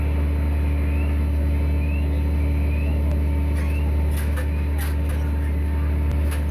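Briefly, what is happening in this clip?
Fire engine's motor and pump running steadily beside the listener, a loud, even low drone.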